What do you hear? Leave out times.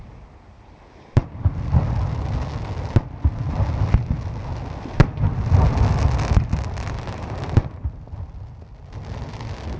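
Aerial fireworks shells bursting in a night display.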